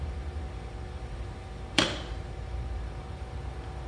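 A single sharp click about halfway through, over a faint steady electrical hum.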